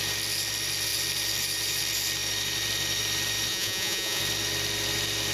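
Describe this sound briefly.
Kalamazoo 2FS72M 2x72-inch industrial belt grinder running steadily on its half-horsepower single-phase motor while a metal piece is ground against the belt on the work table, throwing sparks.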